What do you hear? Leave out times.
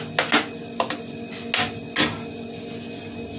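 Metal spoon stirring thick, soaked dried molokhia in a stainless steel pot, knocking and scraping against the pot's side in irregular clinks.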